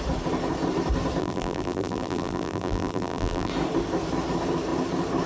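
Hooded hair steamer running with a faint steady hum.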